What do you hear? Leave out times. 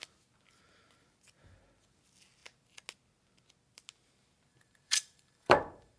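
Gorilla duct tape being pulled from the roll and torn, heard as a scattering of short, sharp rips and snaps.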